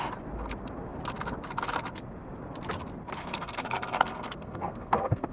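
Socket ratchet clicking in quick runs, with metal scraping and tapping of the tool against the exhaust manifold as its bolts are run down by hand.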